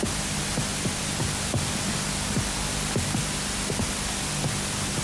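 Soft, irregular footsteps thudding on a wooden stage floor, about one or two a second, over a steady low hum.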